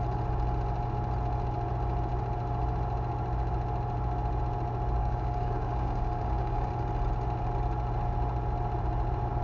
Sound effects > Other mechanisms, engines, machines
COMAv-Blue Snowball Microphone, MCU Projector, Film, 8mm, Super 8, Switch On, Run, Off Nicholas Judy TDC
Bell and Howell 8mm-Super 8 film projector switching on, running and switching off.
Blue-Snowball, fan, film, projector, run, switch-off